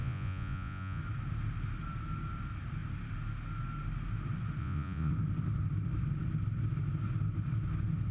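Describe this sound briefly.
Sky Arrow's Rotax 912 flat-four engine and pusher propeller running steadily through a landing roll and lift-off, a low engine drone.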